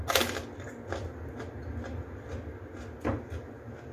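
Someone eating raw bell pepper: a crunchy bite about half a second in and another a little after three seconds, with small mouth and chewing clicks between, over a low steady hum.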